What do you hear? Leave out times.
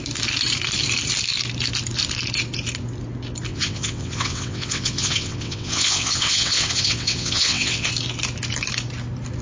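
Scattered clicks, clinks and rattles of a key-locked fire alarm pull station being handled and opened, its housing and parts knocking together in bursts.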